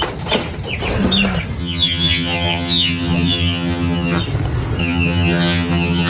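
Many small birds chirping in quick, short falling peeps, over a steady low rumble.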